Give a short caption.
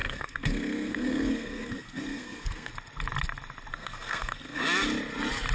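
Enduro dirt bike's engine revving up and down as the throttle is opened and closed repeatedly along a bumpy forest trail, with frequent short knocks and steady wind noise on the microphone.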